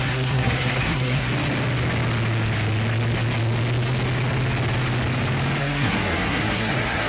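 Heavy off-road truck engine running loud and steady. Its pitch sags a little about one and a half seconds in and climbs back near the end.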